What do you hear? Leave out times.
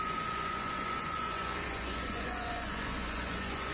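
Small tempo goods carrier driving along a road, heard from its open back: a steady run of engine and road noise with a constant high whine, and wind rumbling on the microphone.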